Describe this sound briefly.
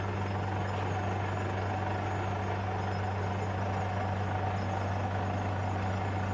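Truck-mounted borewell drilling rig running steadily under load, its engine giving a deep constant drone.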